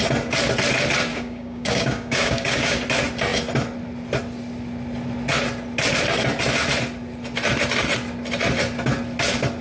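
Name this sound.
typewriter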